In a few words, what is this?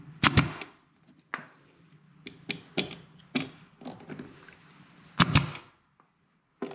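nail gun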